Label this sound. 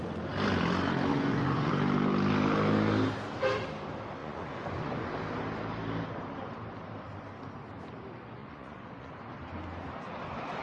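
engine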